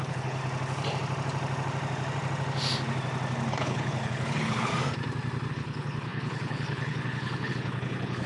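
Moto Guzzi V100 Mandello's 1042 cc transverse V-twin idling steadily in neutral, with a light click about three and a half seconds in.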